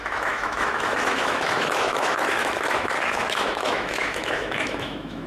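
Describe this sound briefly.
Theatre audience applauding.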